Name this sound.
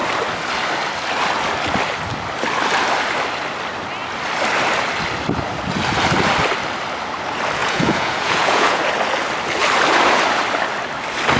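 wind and waves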